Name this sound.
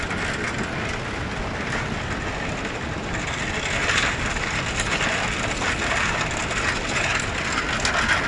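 rain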